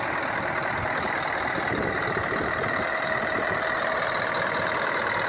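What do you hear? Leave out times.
Scania 164 V8 diesel truck engine idling steadily through a loud exhaust.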